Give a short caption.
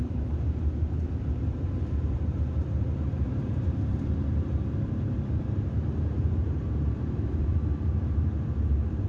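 Cabin noise inside a Mercedes-Benz 2442 coach under way: a steady low drone of engine and road noise, with faint whines that glide up and down in pitch as the drivetrain speeds and slows.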